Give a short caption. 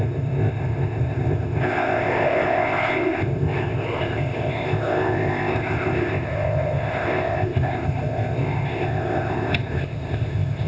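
BMW E36 325's M50 straight-six race engine, heard from inside the stripped cabin over a steady low drone.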